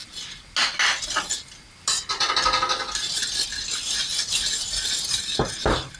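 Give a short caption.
Metal spoon and knife working butter into warm water in a stainless steel pot, with clinks and scrapes against the pot and a steady hiss underneath. The butter is being melted into the water, the first stage of churros dough.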